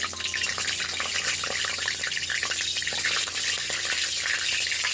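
Whole spices (cloves, cinnamon, mace, black and green cardamom, with shahi jeera) sizzling and crackling in hot mustard oil in a kadai. The sizzle breaks out suddenly as they hit the oil, then carries on steadily.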